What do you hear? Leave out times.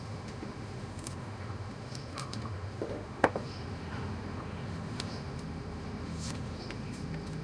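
Insects chirping steadily, with a few small knife clicks while garlic is peeled.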